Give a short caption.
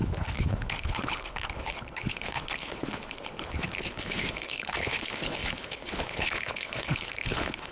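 Footsteps crunching and scraping on loose broken rock and gravel, an uneven run of crackling steps.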